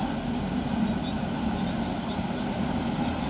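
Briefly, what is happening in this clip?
Heavy diesel construction machinery running steadily, a constant engine noise with no breaks or impacts.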